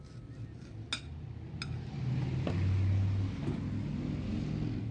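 A low rumble that swells from about two seconds in and fades near the end, with two sharp clicks of a knife against a ceramic plate about one and two seconds in.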